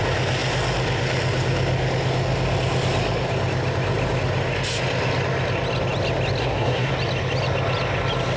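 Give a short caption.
Diesel-electric freight locomotives running with a steady low engine hum as they pass.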